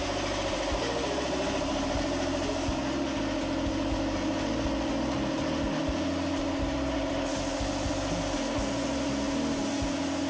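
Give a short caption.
Portable electric air compressor running steadily.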